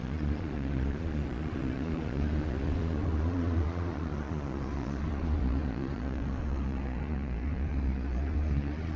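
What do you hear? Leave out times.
Steady outdoor rumble and hiss.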